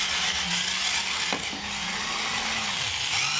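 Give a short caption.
Small electric motors of remote-control toy bumper cars whirring steadily as they drive over a hardwood floor.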